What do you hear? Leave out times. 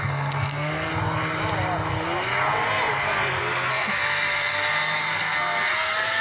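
Snowmobile engine running steadily.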